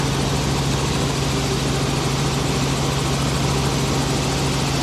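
Steady drone of a helicopter's engine and rotor in flight, heard from inside the cabin: a constant deep hum over a loud even rush.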